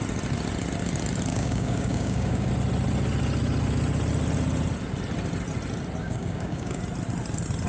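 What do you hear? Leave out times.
Trike engine running while riding.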